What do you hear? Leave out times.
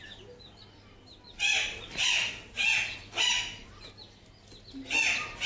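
Birds in a pen of pigeons and chickens: faint chirps.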